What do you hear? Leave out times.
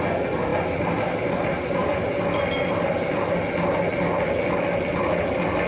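Electric stand mixer running.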